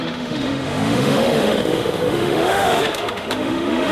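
Enduro dirt bike engine revving up and falling back over and over as the rider works the throttle under load on a steep rocky climb.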